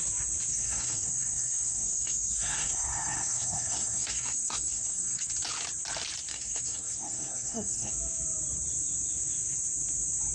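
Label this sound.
corn husk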